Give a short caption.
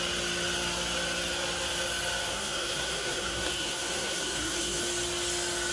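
Foam spraying from a low-pressure foaming system's trigger gun and wand: a steady hiss of the foam jet. Under it is a steady machine hum made of several held tones.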